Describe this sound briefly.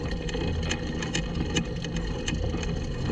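Small kart rolling over bumpy grass, heard from its own frame: a continuous low rumble with many small rattles and knocks from the frame and drivetrain as it goes over the ground.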